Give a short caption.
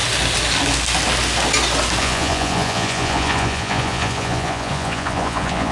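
Chopped onion, garlic, ginger and whole spices sizzling as they fry in oil in a steel kadai.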